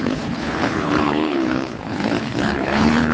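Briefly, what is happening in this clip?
Several motocross bikes racing together, their engines revving up and down as the riders throttle on and off over the jumps, the pitches overlapping and rising and falling.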